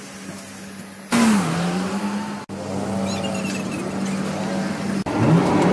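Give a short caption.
Street traffic: motor vehicle engines running over a steady low hum.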